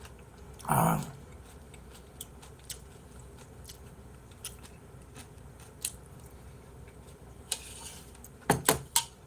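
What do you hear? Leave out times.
Spoon clinking against a bowl and quiet chewing while eating abalone rice porridge.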